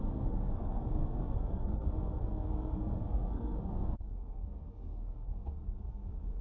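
Road noise heard inside a car's cabin while driving on a snowy, slushy highway: a steady rumble of tyres and engine. About three and a half seconds in it cuts off abruptly to a quieter, duller cabin hum.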